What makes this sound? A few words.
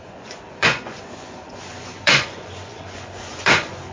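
hammer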